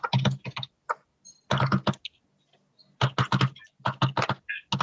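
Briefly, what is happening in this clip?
Typing on a computer keyboard: bursts of quick keystrokes with short pauses between them, typing out a chat message.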